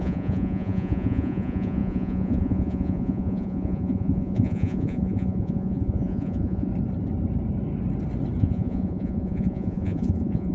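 Steady engine and tyre noise of a car driving downhill, heard from inside the cabin.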